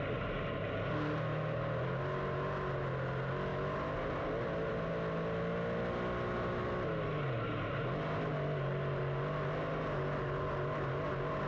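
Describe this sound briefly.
358 small-block V8 dirt modified engine at racing speed.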